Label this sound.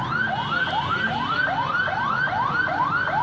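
siren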